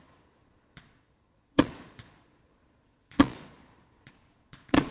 Reading, UK - from disco to firework display ...
from disco to firework display ... dpa 4060s clipped to bag to zoom h5 ... mill race in the background ... voices ... recorded at wedding celebration ...